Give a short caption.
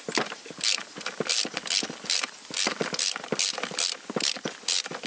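Ratchet wrench clicking as it tightens a chainsaw spark plug.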